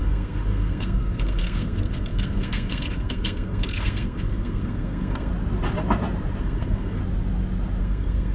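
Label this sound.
vending machine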